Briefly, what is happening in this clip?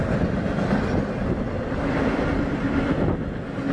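CSX intermodal freight train's double-stack well cars rolling past: a steady rumble with steel wheels clicking and clacking over rail joints.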